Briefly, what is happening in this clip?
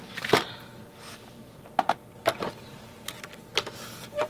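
A sliding paper trimmer being set down and a photo lined up under its cutting rail: scattered light knocks and clicks.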